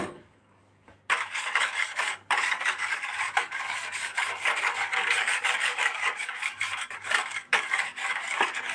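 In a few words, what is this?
utensil scraping tray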